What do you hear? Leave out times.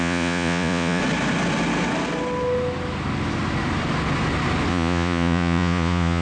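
Diesel engine and rotary snow blower of a rail-mounted subway snow-thrower car, running steadily as it blasts snow off the track.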